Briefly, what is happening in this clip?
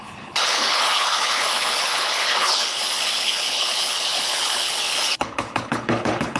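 A low hum.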